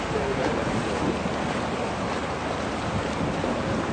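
Steady rush of wind and water from a small motorboat tender under way, with wind noise on the microphone.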